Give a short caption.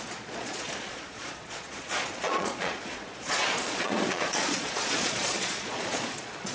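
Heavy fiberglass welding blankets rustling and scraping as they are wrapped and tucked tight around a freshly welded axle housing, holding in the heat so the cast iron and steel welds cool slowly and don't crack. The rustle is irregular.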